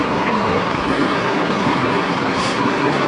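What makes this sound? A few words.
fire engine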